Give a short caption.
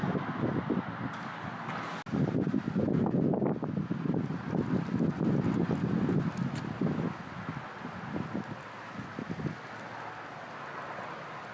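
Outdoor roadside ambience: a steady hum of distant traffic.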